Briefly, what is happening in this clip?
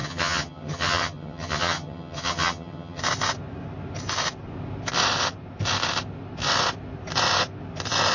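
MIG welder stitch-welding a new steel sill panel.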